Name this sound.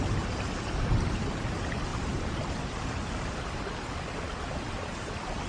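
thunderstorm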